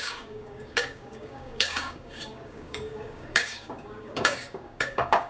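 Metal spoon scraping and clinking against the inside of a stainless steel pressure cooker as cooked rice is stirred and mixed, in about seven separate strokes at irregular intervals.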